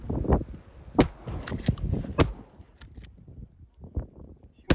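A string of about seven sharp pops or clicks at irregular intervals, the first about a second in and the last near the end, with a low rushing noise between them.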